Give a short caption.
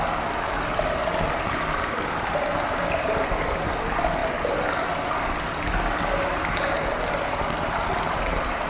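Steady running water, like a trickling stream, continuous and even with little low end: the masking sound layer of a subliminal affirmation track.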